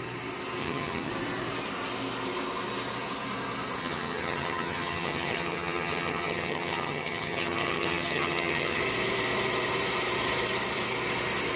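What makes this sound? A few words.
band saw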